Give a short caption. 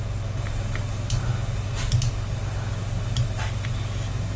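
Steady low hum with a handful of faint, scattered clicks from a computer mouse.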